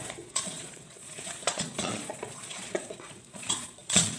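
Hands mixing raw chicken pieces with spice powders in a stainless steel bowl: irregular clicks, knocks and scrapes of meat and fingers against the metal. The sharpest click comes shortly before the end.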